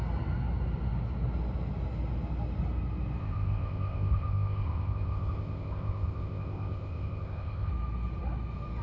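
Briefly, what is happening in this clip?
Sotetsu 20000 series electric commuter train heard from inside the driver's cab underground: a steady low rumble, with thin whining tones that drift slowly in pitch.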